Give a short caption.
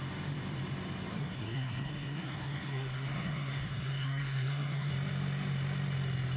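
BMW S1000RR inline-four engine idling steadily through its Scorpion aftermarket exhaust.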